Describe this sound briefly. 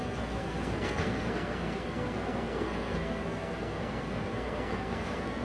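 Toronto Rocket subway train running, a steady low rumble heard from inside the passenger car.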